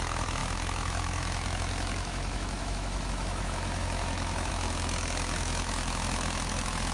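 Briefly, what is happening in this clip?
Diesel engine of an IMT 577 tractor running with a steady, low note as the rail-wheeled tractor pulls freight wagons along the track.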